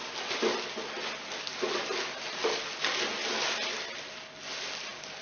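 Thin plastic shopping bag rustling and crinkling irregularly as it is handled and items are pulled out of it.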